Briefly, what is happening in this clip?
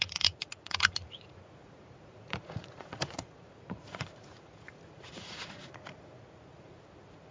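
A metal stirring spoon rattling and scraping inside a small glass jar of lacquer paint, heard as two long runs of rapid clicking. Shorter bursts of clicks and light taps come from the jar and tools being handled.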